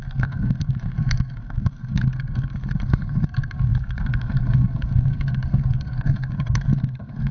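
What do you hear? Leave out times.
Mountain bike riding over a dirt trail, heard from a camera mounted on the bike: a steady loud rumble with frequent sharp rattles and clicks as the bike jolts over bumps.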